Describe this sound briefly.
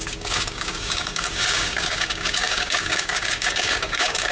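Dry oats poured from a cereal packet into a nonstick saucepan of chocolate mixture.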